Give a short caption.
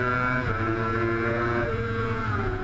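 Sport motorcycle engine at racing speed, heard from on board.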